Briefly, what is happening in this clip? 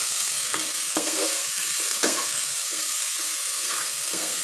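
Wooden spatula stirring and scraping fish balls and freshly added boiled bamboo shoots around a hot wok, over a steady sizzle of frying.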